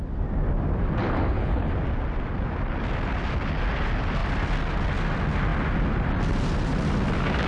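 Saturn V first stage's five F-1 engines firing at launch: a very loud, dense rumble that swells up over the first second and then holds steady. More high crackle joins about a second in and again around six seconds.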